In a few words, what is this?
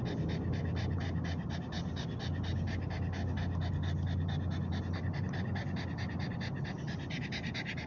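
dog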